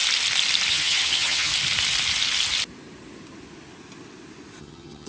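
Food sizzling in hot oil, a dense steady hiss that cuts off abruptly about two and a half seconds in, leaving a much quieter background hiss. A single sharp click comes near the end.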